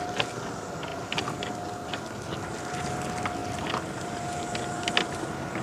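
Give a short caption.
Steady hum of a small boat's motor, with scattered sharp clicks and knocks as a fishing net is hauled in by hand.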